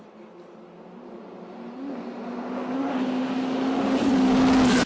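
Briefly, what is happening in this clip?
Rally car engine at high revs, coming up fast and growing steadily louder.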